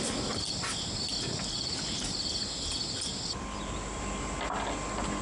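Crickets chirping in quick repeated trills, a steady high-pitched pulsing that cuts off abruptly a little over halfway through, leaving a quieter background with a faint steady hum and a single soft click.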